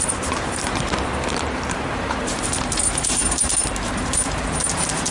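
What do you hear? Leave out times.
Dog playing with a rubber chicken toy on a tile floor: claws and the toy click and scrape on the tiles.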